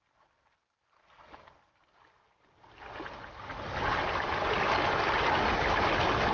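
Rushing white water of a river in spate pouring over rocks: a steady rush of water noise that fades in about two and a half seconds in and builds over the next second. Before that there are only faint, brief sounds.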